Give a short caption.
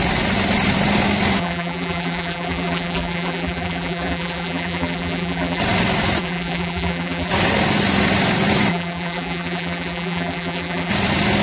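Gravity-feed air spray gun hissing steadily as it sprays clearcoat, over the even drone of a running motor.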